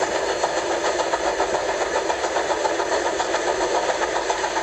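A steam train running sound for a small blue toy steam engine: a fast, steady chuffing rhythm that starts abruptly just after the beginning. It sounds thin, with no low end.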